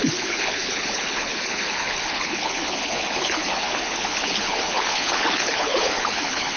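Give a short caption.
Shallow rocky stream trickling and splashing, over a steady high-pitched whine, with a few faint clicks.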